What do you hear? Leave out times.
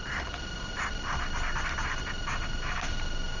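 Graphite pencil scratching on paper in short, irregular strokes as lines are drawn.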